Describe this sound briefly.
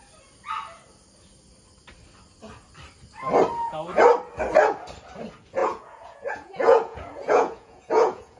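A dog barking repeatedly.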